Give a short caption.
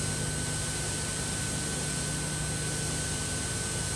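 Steady hiss with a low hum and a faint high whine: background noise from an old video tape transfer, unchanging throughout, with no tool or engine sounds.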